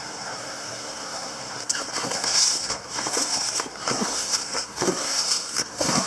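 Steady rush of a creek. From about one and a half seconds in, irregular scuffs and crunches of boots walking on bedrock and dry leaves.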